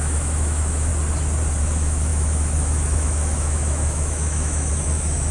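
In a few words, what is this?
insects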